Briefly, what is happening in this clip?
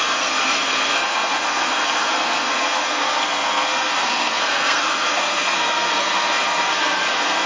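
Steady drone of running machinery, an even rushing noise with several steady whining tones over it that holds unchanged throughout.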